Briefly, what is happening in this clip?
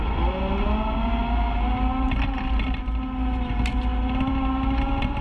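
Side-by-side UTV engine running while driving a bumpy dirt trail.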